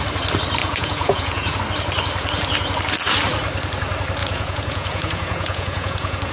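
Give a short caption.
Wood fire crackling and popping under a clay cooking pot, with scattered sharp snaps.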